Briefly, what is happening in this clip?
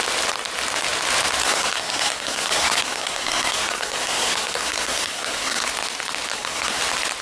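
Torrential rain falling steadily, a dense hiss broken by many sharp individual drop hits.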